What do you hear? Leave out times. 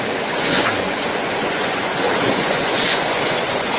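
Shallow river rushing steadily over stones, with water splashing and sloshing as heavy wet carpets are dragged and worked through it; a few sharper splashes stand out.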